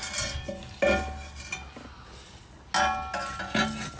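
Bare metal exhaust mid-pipe knocked against metal as it is fitted under the car: two sharp clanks about two seconds apart, each ringing briefly, with softer handling noise between.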